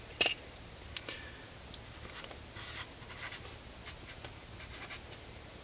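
Felt-tip marker scratching on paper in short, quick strokes while writing, with two sharper ticks near the start.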